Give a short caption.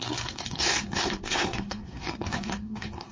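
A Panini FIFA 365 card sachet being torn open and its wrapper crinkled.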